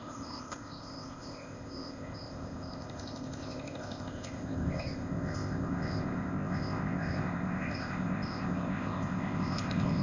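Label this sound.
insect, freight train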